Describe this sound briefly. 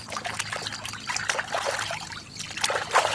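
Hands washing a freshly picked fruit in shallow ditch water: irregular splashing and sloshing as it is rubbed and swirled, with water trickling off it.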